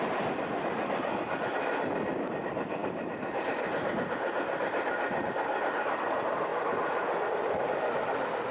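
Freight train cars rolling away down the track: a steady rumble and rattle of steel wheels on rail, with a rhythmic clickety-clack.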